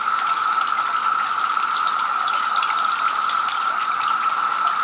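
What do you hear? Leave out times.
Tiered garden fountain running: water spilling from the top tier and splashing and trickling steadily into the basin.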